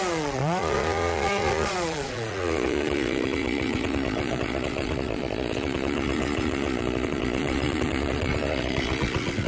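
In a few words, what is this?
chainsaw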